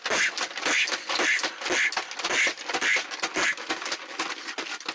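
Rustling and crinkling as a nylon bag is pushed and handled on a wooden floor, in quick irregular bursts that stop about four and a half seconds in, followed by two short separate rustles near the end.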